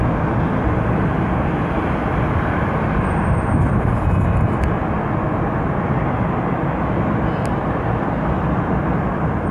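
Steady distant roar of an airliner's jet engines on approach to land, blended with the hum of city traffic below. A few low bumps near the end.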